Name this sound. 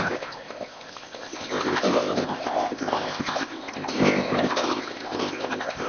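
water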